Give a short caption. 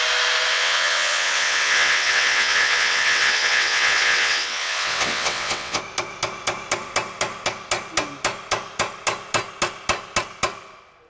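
Gas blowtorch hissing steadily as it heats a seized aluminium insert corroded onto a shock absorber shaft.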